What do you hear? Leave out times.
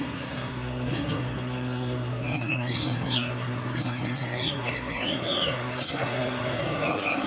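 Black magpie-robin (the all-black form of the oriental magpie-robin) singing: a varied run of clear whistled notes that sweep up and down, mixed with sharp clicks, over a steady low hum.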